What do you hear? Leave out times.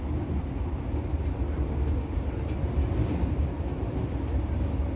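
Fukuoka City Subway 2000 series train with IGBT inverter drive running along the track: a steady low rumble of wheels and running gear, without breaks.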